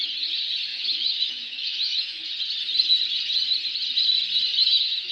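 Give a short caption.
A large flock of migratory waterbirds on a lake calling all at once.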